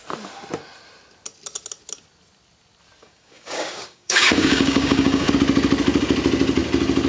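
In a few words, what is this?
ATV engine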